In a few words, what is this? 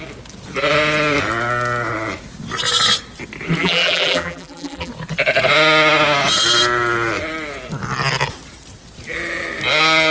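sheep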